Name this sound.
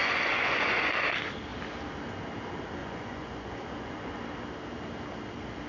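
vape coil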